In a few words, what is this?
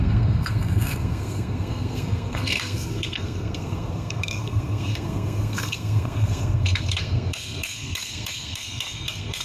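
hex key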